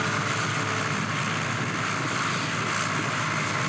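Light aircraft's piston engine idling steadily with its propeller turning.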